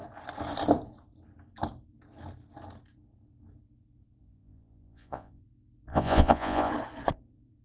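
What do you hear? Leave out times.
Handling noises on a countertop: a bowl of crackers and snacks being moved and set down, with scrapes, rustles and a few sharp knocks in irregular bursts.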